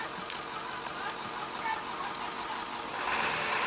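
School bus engine running steadily, then growing louder about three seconds in as the bus pulls forward.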